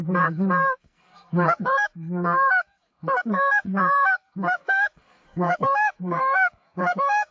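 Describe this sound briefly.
Hand-blown goose call calling to passing geese.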